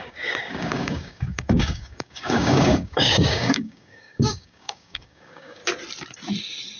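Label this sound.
handling noise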